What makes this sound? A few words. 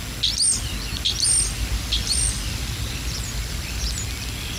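songbird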